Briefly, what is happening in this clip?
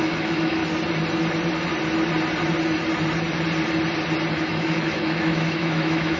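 Pulsed TIG welding arc from a MultiPro TIG 315 AC/DC inverter welder, burning steadily with an even low hum.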